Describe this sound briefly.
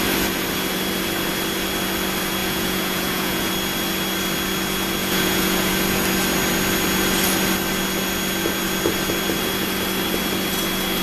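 Steady drone of the cone calorimeter's exhaust blower: a hum with a thin high whine over a rushing air noise.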